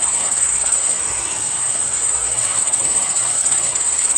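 Insects trilling in a steady, high-pitched chorus that pulses rapidly and evenly without a break.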